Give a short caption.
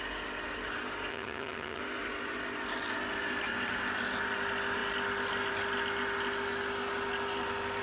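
Brewing pump running steadily with a constant hum and the rush of liquid, circulating wort through the hoses to whirlpool and cool it in the kettle.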